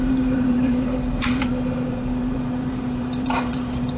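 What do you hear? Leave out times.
Sharp clicks of a computer mouse and keyboard over a steady low hum.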